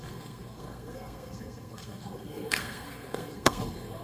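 Players' voices in the background, a short swish about two-thirds of the way in, then one sharp crack near the end: a hockey stick striking the ball in a ball hockey game.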